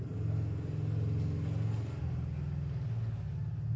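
A motor vehicle engine running close by, low and steady, growing louder about half a second in and again near the end.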